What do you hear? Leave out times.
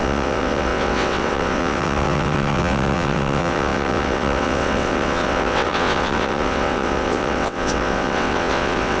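Heavy diesel excavator engines running.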